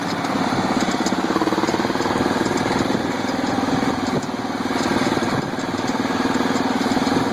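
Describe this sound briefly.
ATV engine running steadily at cruising speed along a dirt trail, holding an even pitch with small dips now and then.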